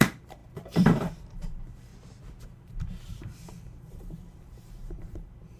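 Hard black Flawless Football card briefcase being handled and opened: a sharp click just after the start, a louder knock about half a second in, then a run of faint clicks and rubbing as the case is worked open.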